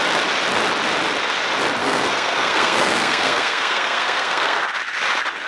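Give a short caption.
Rushing wind on an action camera's microphone and snow scraping under a rider going down a groomed ski slope, a loud steady noise that swells in surges with speed and turns.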